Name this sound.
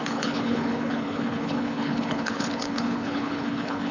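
puri shell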